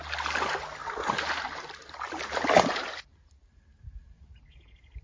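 Hooked carp thrashing and splashing at the surface of shallow water, in several surges with the loudest near three seconds in. The splashing then cuts off abruptly to quiet.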